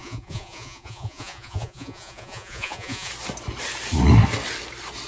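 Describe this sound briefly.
A person chewing a mouthful of burrito close to the microphone: irregular wet mouth clicks and breathing.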